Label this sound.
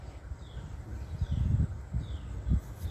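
chirping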